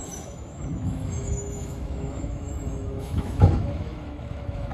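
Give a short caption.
Peterbilt 520 garbage truck with a McNeilus ZR side-loader body driving slowly, its engine note rising and falling as it moves off and slows, with air-brake hisses.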